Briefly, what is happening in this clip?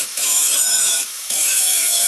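Angle grinder grinding a forged steel knife blank, a steady high whine whose pitch sags a little under load.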